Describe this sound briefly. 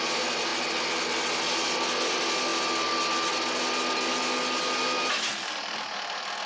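A loud electrical machine buzzing and humming with several steady tones, one of them drifting slightly upward.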